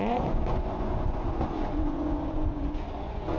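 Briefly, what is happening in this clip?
Car engines accelerating hard on a highway, several pulls rising in pitch with steady engine and road noise between them.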